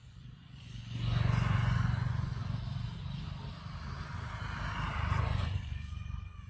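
A motor vehicle passing by: engine and tyre noise swells about a second in, stays loud for several seconds and fades away near the end.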